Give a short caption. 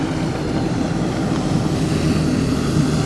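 Scale model amphibious aircraft's motor and propeller running steadily, with a constant low hum.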